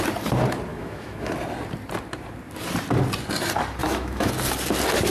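Cardboard laptop box and its packaging being handled as the laptop is pulled out: rustling with a few sharp knocks, about half a second in, about halfway through and a cluster near the end.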